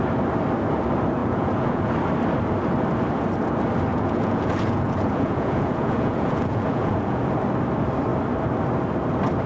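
Steady roar of wind and road noise heard from inside a moving car, at an even level throughout, with a couple of faint ticks.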